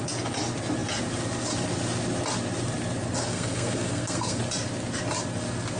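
Pounded spice paste sizzling in hot oil in a stainless-steel wok while a slotted metal spatula stirs it, scraping and clinking against the wok at irregular intervals. The paste is being sautéed until golden brown.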